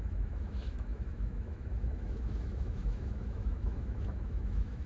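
Steady low rumble of a Mitsubishi Triton diesel pickup heard from inside the cabin while driving: engine and tyre noise.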